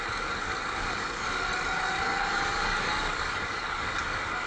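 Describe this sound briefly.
Racing kart engines running, their pitch rising several times as karts accelerate, over a continuous drone of other karts on the track.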